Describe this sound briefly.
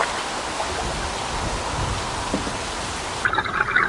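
Canoe being paddled on a river.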